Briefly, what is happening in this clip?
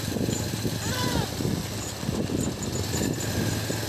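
A small vehicle engine runs steadily under a continuous rough rattle as it moves along close behind a bullock cart.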